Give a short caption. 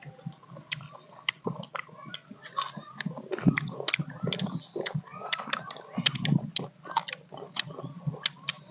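Several people biting and chewing mango slices dipped in chili sauce, with many sharp crunching clicks and mouth sounds, a few louder bites standing out.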